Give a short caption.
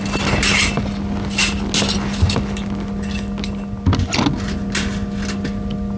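Metal clinking and clattering as a long steel bar is handled against a steel loader bucket.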